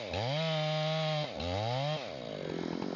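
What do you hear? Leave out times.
Ported Stihl 461 chainsaw with a 28-inch bar, bucking tamarack (western larch) logs.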